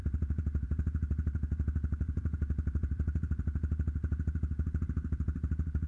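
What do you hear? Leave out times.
Motorcycle engine idling steadily after a cold start, through an aftermarket NOB1 Neo SS exhaust with a dB killer (booster) fitted, with a deep, even, fast exhaust pulse.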